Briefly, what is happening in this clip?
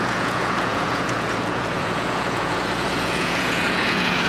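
Roadside traffic: motorcycles and heavy trucks passing, over a steady low engine drone.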